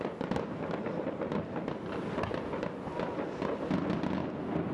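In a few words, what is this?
fireworks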